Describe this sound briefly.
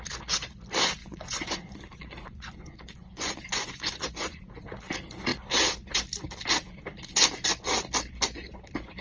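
A person slurping ramen noodles off chopsticks and chewing, a long run of short, noisy slurps.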